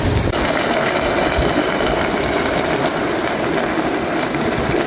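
Food cooking in a pot: a steady hiss with fine crackling, as of sizzling or simmering.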